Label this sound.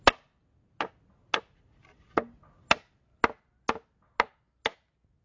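handsaw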